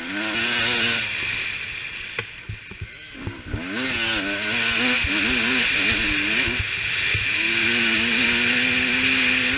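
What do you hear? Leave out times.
Dirt bike engine, heard from a helmet-mounted camera during a race, revving up and falling off again and again as the rider accelerates and backs off through corners and over bumps, with knocks and clatter from the gravel track.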